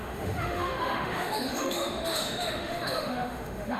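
Basketball players' sneakers squeaking on a hardwood gym floor, several short high squeaks in the middle, with players' voices echoing in a large, mostly empty gym.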